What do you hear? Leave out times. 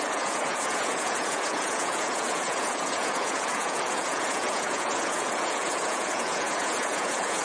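Fast, shallow mountain stream rushing and splashing over boulders: a steady, unbroken rush of water.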